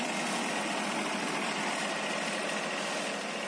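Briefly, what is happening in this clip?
Power-driven paddy thresher running steadily as rice sheaves are fed into its spinning drum: a dense, loud mechanical running noise.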